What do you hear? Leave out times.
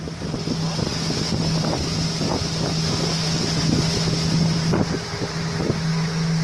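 Outboard motor of a small motorboat running steadily at cruising speed with a constant low hum, over the rushing hiss of the wake and spray. Wind buffets the microphone throughout.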